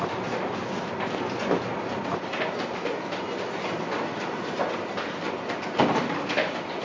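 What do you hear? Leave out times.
Bakery kitchen noise: a steady machine rumble with frequent knocks and clatter of metal loaf tins and baking trays as loaves are handled.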